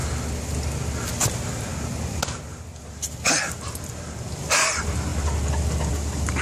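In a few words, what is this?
dog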